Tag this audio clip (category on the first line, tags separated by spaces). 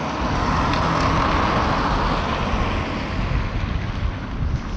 Soundscapes > Urban
tires studded